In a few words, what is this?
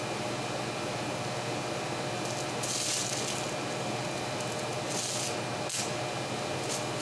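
TIG welder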